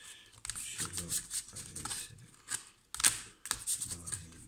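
A deck of oracle cards shuffled overhand by hand: quick papery riffling and clicking of cards sliding off the pack, in several short bursts.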